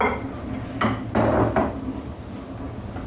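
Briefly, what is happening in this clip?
Kitchen handling sounds: dishes, a plate and a pot clinking and knocking, now and then, with a short spell of running water at a stainless steel sink as vegetables are rinsed.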